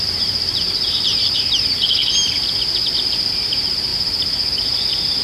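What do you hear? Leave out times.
Outdoor bush ambience.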